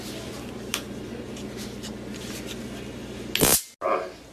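Vipertek mini stun gun handled in the hand: a single sharp click about a second in, then a short, very loud burst near the end that cuts off abruptly.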